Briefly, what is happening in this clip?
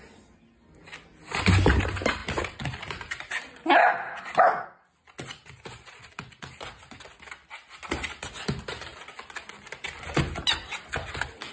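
Miniature dachshund playing rough with a plush toy: scuffling and rustling.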